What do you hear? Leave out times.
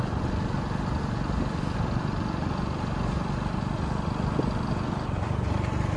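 Motorcycle running on the move, with wind and road noise.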